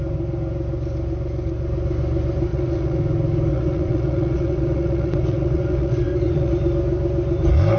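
Exhaust of a 2004 Pontiac Grand Prix GTP's supercharged 3800 (L32) V6, heard at the tailpipe, running at a steady idle with a cold air intake fitted. A short, loud burst about seven and a half seconds in is the loudest moment, followed by a couple of smaller bumps.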